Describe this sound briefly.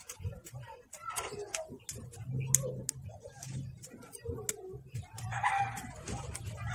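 Hobby side-cutters snipping plastic model-kit parts off their runners: many sharp, irregular clicks. Birds call in the background.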